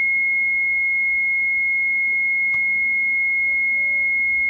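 A Mitsubishi Shogun's warning buzzer sounds one continuous, steady high-pitched tone. The mechanic believes it comes from the car's HBB brake unit fault, which the unit reports as a fault in the electric pump motor and the accumulator.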